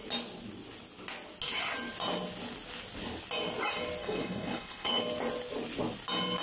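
Steel ladle stirring and scraping diced potatoes around a kadai in hot oil, in irregular strokes about one or two a second, over a light sizzle of frying.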